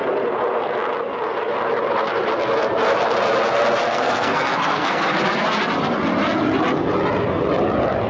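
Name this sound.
jet engine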